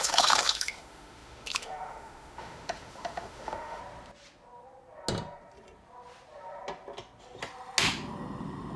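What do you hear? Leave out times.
Kitchen handling sounds: scattered clicks and taps of things set down on a scale and into a metal pot.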